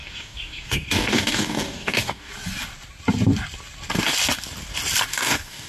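Black plastic parcel wrapping being handled and torn open around a cardboard box: irregular crinkling and tearing, with a dull thump about three and a half seconds in as the parcel is set down on the wooden floor.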